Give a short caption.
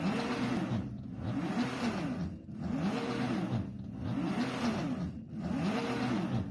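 Cutting Edge DCS 1500 flatbed sample cutter running a cutting job on brown board.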